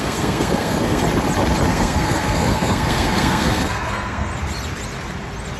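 Wind rumbling and buffeting on the microphone of a camera moving along the road, mixed with rolling road noise. The sound drops to a quieter, thinner rumble at a cut about three and a half seconds in.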